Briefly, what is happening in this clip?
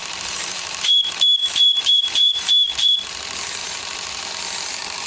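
Small model steam engine and steam-driven water pump running with a steady, fine rhythmic ticking.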